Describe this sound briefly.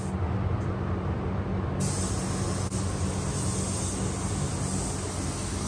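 Gravity-feed paint spray gun hissing steadily as it sprays sealer onto a truck cab, over a steady low hum of the paint booth's air handling.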